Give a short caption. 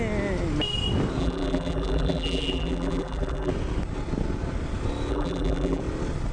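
KTM RC 200's single-cylinder engine running as the motorcycle is ridden through town traffic, with steady rumble and wind noise.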